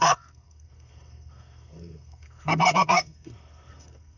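Goose honking in quick, even runs of clucks, about six a second: one run ends just after the start, and another of about five honks comes about three seconds in.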